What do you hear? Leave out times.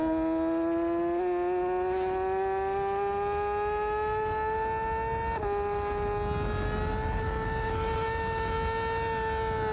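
A Yamaha R6's inline-four engine, breathing through an Akrapovic short end can, running high in the revs while the bike rides at speed, with wind rush underneath.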